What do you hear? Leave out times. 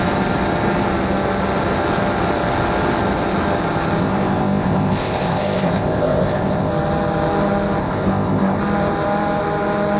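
DJI Phantom 2 quadcopter's electric motors and propellers spinning up and lifting off, heard from on board.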